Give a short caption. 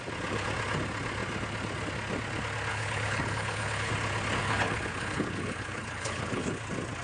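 The Case 4-390 3.9 L four-cylinder diesel engine of a 1989 Case 580K backhoe running at a steady low speed while the loader arms are worked and the bucket comes down.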